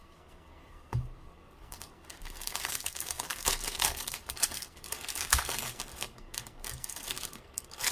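Foil wrapper of a Topps baseball card pack being torn open and crinkled by hand: a long run of crackling rustles with sharper tearing spikes, after a single light tap about a second in.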